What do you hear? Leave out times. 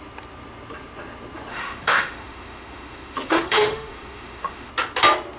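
A series of sharp knocks or bangs.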